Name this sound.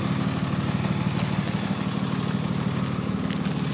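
engine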